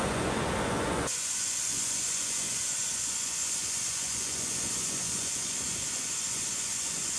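A low outdoor rumble cuts off abruptly about a second in and gives way to a steady high hiss.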